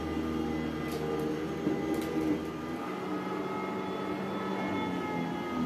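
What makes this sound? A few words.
vacuum cleaner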